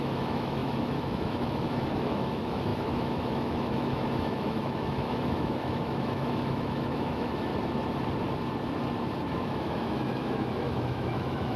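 Tour boat's engine running steadily, a constant drone with a faint higher whine.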